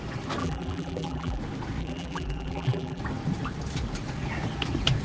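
Low water noise around a small boat at sea, with scattered faint clicks and knocks.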